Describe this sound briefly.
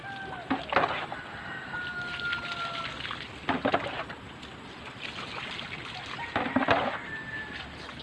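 Water poured and sloshed out of a metal basin onto muddy ground in several splashes.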